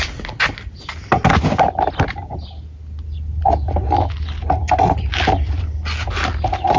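Handling noise: a string of knocks, taps and scrapes as the phone is moved and things are set down on a marble tabletop, the loudest knocks about a second in, over a steady low rumble.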